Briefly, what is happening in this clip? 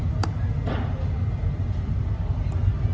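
A steady low rumble in the background, with a few small sharp plastic clicks and a brief scrape as the battery cover of a Polar heart rate sensor is pressed in and twisted shut.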